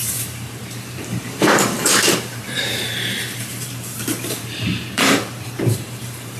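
Small objects being handled: a few sharp clicks and knocks, a cluster about one and a half seconds in and another around four and a half seconds in, over a steady low hum.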